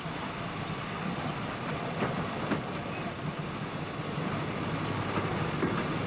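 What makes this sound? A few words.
steam train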